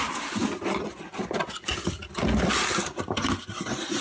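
Cardboard mailer box being opened by hand: a knock as the hands take hold, then the flaps scraping and rustling as the lid is pulled open, loudest about two and a half seconds in.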